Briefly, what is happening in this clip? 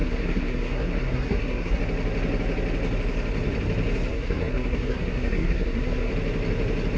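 Peterbilt semi truck's diesel engine idling steadily.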